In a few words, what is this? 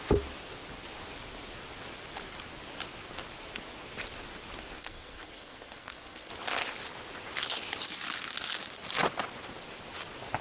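bark scraping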